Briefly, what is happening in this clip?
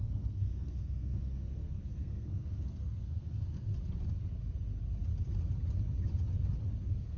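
Steady low rumble of engine and road noise inside a moving bus, with a few faint rattles.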